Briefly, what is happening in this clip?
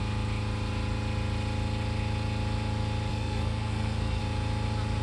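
Fischer Panda two-cylinder marine diesel generator being started.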